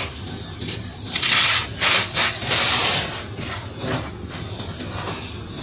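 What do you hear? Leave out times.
A hand raking, scooping and rubbing through loose dry cement powder, with irregular gritty rustling scrapes.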